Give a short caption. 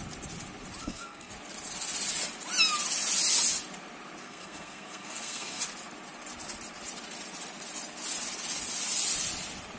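Young kittens giving a few short, faint mews, about four in all.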